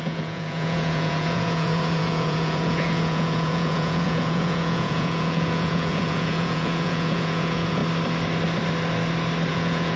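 Boat motor running at a steady speed under way, a constant hum that holds its pitch, over a wash of noise.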